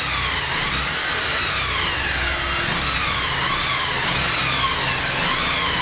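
Bajaj Pulsar 150's single-cylinder four-stroke engine running and being revved repeatedly, its pitch rising and falling about once a second.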